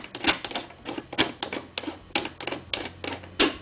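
Steel reloading trim die being screwed down into the threaded top of a cast-iron reloading press: irregular metallic clicks and taps, about three a second, as the die and its lock ring are turned by hand.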